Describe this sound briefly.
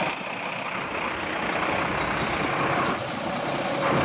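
Street traffic led by a tour coach's diesel engine running close by, with a steady rush of road noise.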